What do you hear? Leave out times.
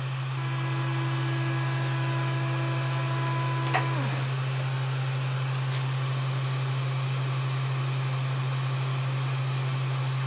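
3020 CNC router running: a steady hum and high whine from the spindle, with the stepper motors adding tones that glide up and down as the axes speed up and slow down, and hold steady pitches while they travel.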